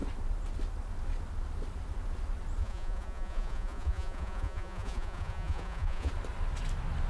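A steady low rumble with a few faint knocks and footsteps as a person walks away and comes back.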